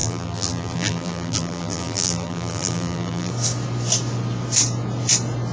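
Scissors snipping through wheatgrass blades: faint, short snips at uneven intervals, about two a second at most, over a low steady hum.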